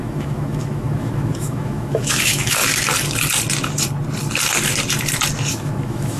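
Dry seasoned laver (gim) crackling and crinkling as it is folded by hand around tuna sashimi, in two crisp bursts of crackles, the first about two seconds in and the second about four seconds in.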